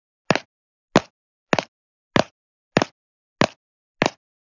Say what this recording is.
Sound effects > Objects / House appliances
Tic-tac High Heels
High-heel footsteps recreated using two empty Tic Tac containers. The stepping pattern was carefully designed to mimic the natural rhythm of heels on a hard surface. The plastic adds a soft, rounded character to the sound, making it less sharp than real stilettos while still highly believable. If you'd like to support my work, you can get the full “High Heel Foley” pack on a pay-what-you-want basis (starting from just $1). Your support helps me continue creating both free and commercial sound libraries! 🔹 What’s included?
click, concrete, soft, plastic, tictac, foley, walking, rhythm, shoes, realistic, heels, recorded, highheel, dry, footsteps